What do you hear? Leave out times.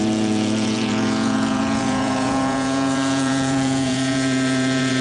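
Propeller-driven gas engine of a 1/3-scale RC model plane running at full throttle through the takeoff run and climb-out.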